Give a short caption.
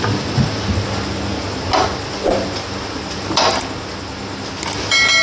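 Plastic spatula scraping and knocking against an iron tawa as a paratha is lifted and turned: a string of short clicks and taps.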